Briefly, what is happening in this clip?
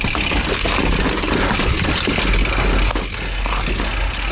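Mountain bike moving slowly over loose rocks, its tyres crunching on stones while the bike rattles with irregular knocks and clicks, over a steady low rumble.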